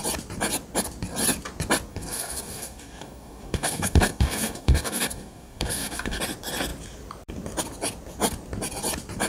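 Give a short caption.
Pencil scratching on drawing paper, in runs of short strokes separated by brief pauses, as lines are sketched.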